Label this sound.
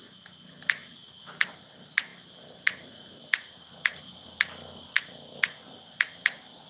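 clicks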